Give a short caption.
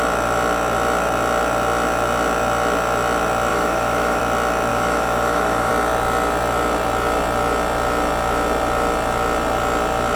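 Mastercool 69110 refrigerant recovery machine running steadily, its compressor drawing refrigerant out of a car's A/C system into the recovery tank. It makes a steady hum, with a low, fast pulsing underneath.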